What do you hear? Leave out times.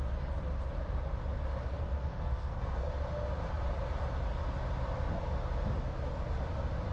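Suburban electric train running, heard from inside the carriage: a steady low rumble of wheels and traction motors with a faint hum above it.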